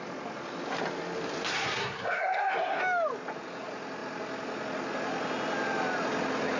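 Backhoe loader's diesel engine running steadily while its bucket digs at the pit's edge. About halfway through, a single drawn-out call about a second long cuts in and drops in pitch at the end, with a fainter one later.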